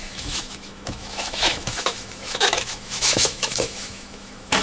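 Cardboard card box and its packaging handled and set aside on a table: scattered light rustles and small knocks, with a couple of louder knocks near the end.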